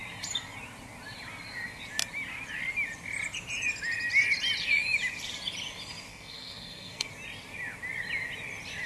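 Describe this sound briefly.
Dawn chorus: many songbirds singing at once, overlapping chirps, trills and warbles over a low steady background rumble.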